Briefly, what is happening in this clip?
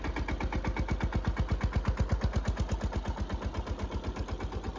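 Diesel tractor engines of a Mahindra Yuvraj 215 and a Sonalika DI 750 running under load while pulling against each other, with a fast, even thudding beat.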